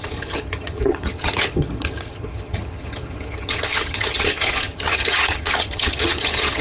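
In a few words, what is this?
card pack wrapper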